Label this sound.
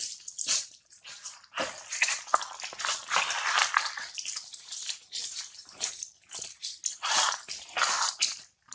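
dry leaves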